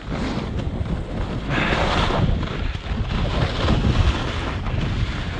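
Wind rushing over an action camera's microphone during a downhill ski run, a steady low rumble, with the hiss of skis scraping across the snow swelling about two seconds in.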